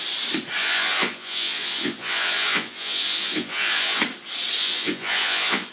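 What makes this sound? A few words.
air pump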